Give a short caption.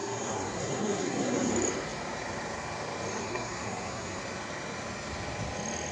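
A small vehicle engine running while under way, its pitch rising and falling as it speeds up and eases off, over steady road noise, with an on-and-off high whine and a few light knocks.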